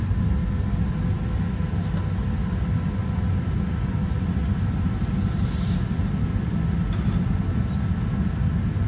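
Steady cabin noise inside a Boeing 737-400 on the ground: a low rumble with a few faint, steady whining tones above it, typical of the jet engines and air systems at low power.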